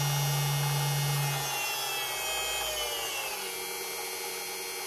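Mini benchtop drill press's small electric motor running at its highest speed, then slowing about two seconds in: its whine slides down in pitch and settles lower.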